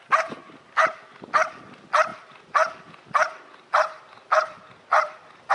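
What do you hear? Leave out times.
Protection-trained dogs on leash barking at a decoy in a bite jacket: first three barks over a low hum from a black German Shepherd-type dog.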